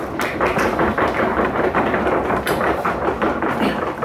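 Audience applauding: dense, steady clapping that begins to die away near the end.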